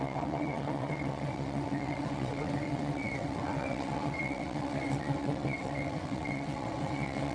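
Inside a ScotRail Class 318 electric multiple unit on the move: a steady rumble of wheels on rail under a steady electrical hum. Short faint high squeaks come every second or so.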